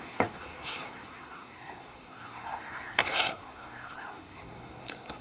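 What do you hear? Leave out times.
Domestic fowl calling in short, chirpy clucks and squawks.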